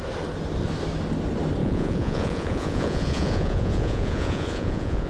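Wind buffeting the microphone over the steady wash of sea waves against a concrete breakwater.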